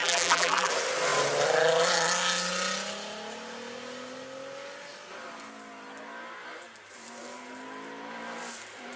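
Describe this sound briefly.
Rally cars at full throttle on a tarmac stage, engines revving up and shifting through the gears, the pitch climbing and dropping back several times.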